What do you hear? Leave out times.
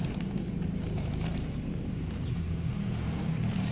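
Plastic bag crinkling and rustling as dry coconut coir is tipped out and pulled by hand into a plastic tub, with scattered crackles.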